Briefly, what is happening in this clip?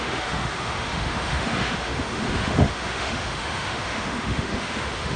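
Steady rush and low rumble of wind on the microphone over surf at a lava ocean entry.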